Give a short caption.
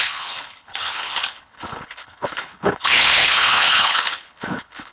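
DeWalt XR cordless impact wrench with a 19 mm socket hammering, in three bursts, the last the longest, as it spins the lug nuts off a car wheel.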